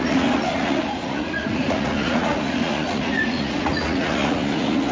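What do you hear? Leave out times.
Freight train's covered wagons rolling past at speed close by: a loud, steady rumble of wheels on the rails with a clatter of wheels over the rail joints.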